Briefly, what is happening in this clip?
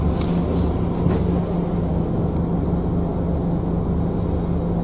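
Bus engine running steadily with road noise, heard from inside the passenger cabin while it drives.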